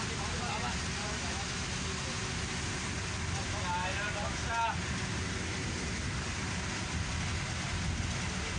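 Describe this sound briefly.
Steady rumble of a moving bus heard from inside the cabin: engine and road noise, with faint passenger voices in the background.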